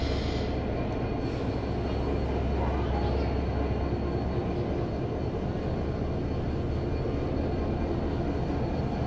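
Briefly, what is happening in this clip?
EMD GT42ACL diesel-electric locomotive running, a steady low rumble throughout.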